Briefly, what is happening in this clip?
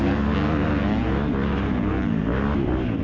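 Motocross bike engine heard up close from on the bike, revving up and dropping back again and again as the rider twists and rolls off the throttle through the gears around a dirt track.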